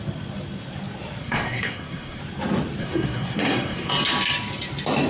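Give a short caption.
Metal spatula scraping and knocking against a steel wok as fried tempe is lifted out.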